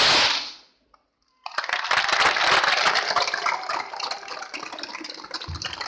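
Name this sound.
applause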